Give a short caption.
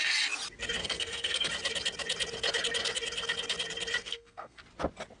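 Handheld high-speed rotary tool with a grinding burr cutting into steel, a steady high whine with grinding noise.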